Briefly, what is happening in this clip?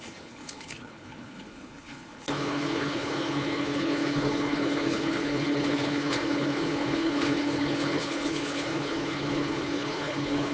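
Scratching and rubbing of a small die-cast metal toy truck being handled and worked with a thin pin, with scattered sharp metal clicks.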